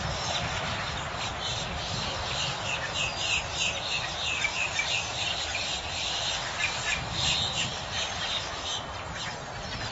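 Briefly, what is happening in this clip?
Bald eagles giving high-pitched chittering calls: long runs of quick chirps, repeated again and again.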